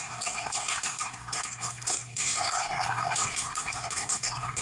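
Whisk beating a liquid milk mixture in a stainless steel pot: rapid, even clicks of the whisk against the pot, several a second, with the liquid sloshing.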